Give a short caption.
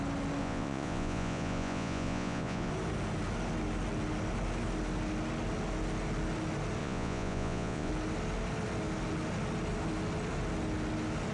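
Morooka tracked carrier's engine running hard as the machine moves off.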